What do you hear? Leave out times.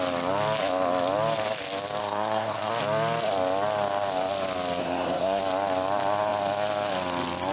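String trimmer running and cutting.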